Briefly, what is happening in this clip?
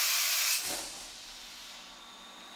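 Doosan MV6030 vertical machining center running with a steady hum and a thin high whine.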